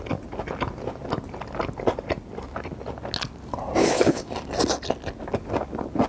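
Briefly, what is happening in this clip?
Close-miked chewing and biting of steamed flower buns and stir-fried pepper japchae: a steady run of quick wet mouth clicks and crunches.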